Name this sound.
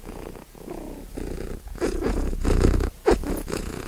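cat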